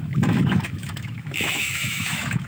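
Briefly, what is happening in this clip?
Sea water sloshing and splashing against the hull and outrigger of a small fishing boat.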